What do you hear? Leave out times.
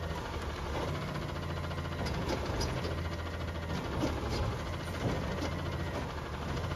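Garbage truck's diesel engine running.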